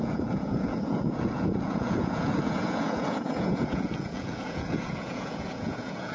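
Small gas canister backpacking stove burning with a steady hiss. Near the end a metal kettle clinks down onto its pot supports.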